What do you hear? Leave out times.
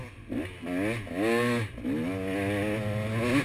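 KTM dirt bike engine revving hard and easing off over and over as the rider throttles through a tight woods trail.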